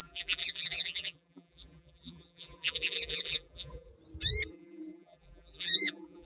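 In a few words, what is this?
sunbird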